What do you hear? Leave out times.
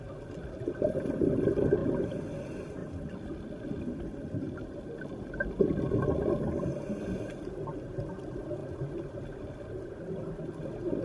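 Scuba diver breathing through a regulator underwater: a brief hiss on each inhale.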